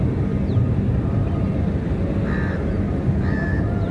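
Crows cawing, two short caws about two and a half and three and a half seconds in, over a steady low outdoor rumble, with a few faint high chirps.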